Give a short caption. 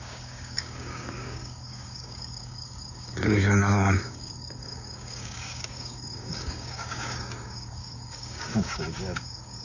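Crickets chirping steadily in a high, even pulsing drone, with scattered small clicks and rustles of handling.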